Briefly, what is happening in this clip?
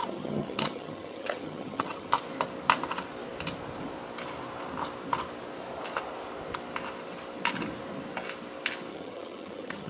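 Irregular light clicks and taps of metal tweezers against small lock pins and springs in a plastic pinning tray, as the pins are nudged into line.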